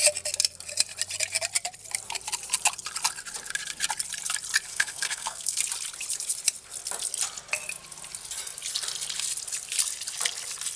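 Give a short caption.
Tap water running in a stream over a clear plastic bird drinking tube and splashing onto the birdcage's plastic base tray, while a small brush scrubs inside the tube, with many small knocks and splashes.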